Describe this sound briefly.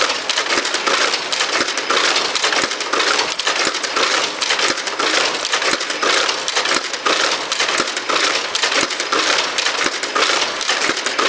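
1927 Smyth book-sewing machine running.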